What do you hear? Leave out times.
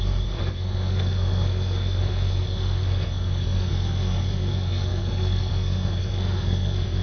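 Diesel railcar's engine idling steadily, heard from the cab while the train stands at a station: a low, constant hum and rumble.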